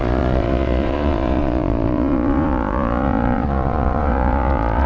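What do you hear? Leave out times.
Kawasaki Ninja 400's parallel-twin engine ridden hard, its revs climbing and falling again and again as the rider accelerates, shifts and rolls off through the bends, with steady wind noise underneath.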